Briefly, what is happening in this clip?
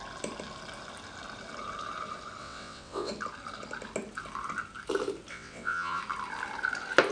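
Vinegar being poured from an upturned plastic bottle into a small glass beaker, running in two spells.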